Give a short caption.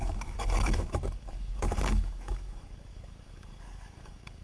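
Underwater handling noise picked up through a diver's camera housing.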